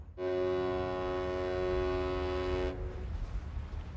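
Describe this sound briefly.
Low, steady background rumble.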